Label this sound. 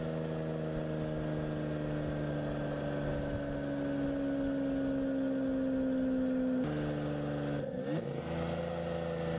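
car exhaust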